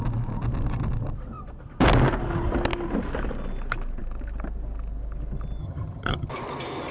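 Car crash heard over the vehicle's own road and engine noise: a sudden loud impact about one and a half seconds in, followed by a few sharp knocks and rattles. Near the end the sound cuts to a different steady road noise.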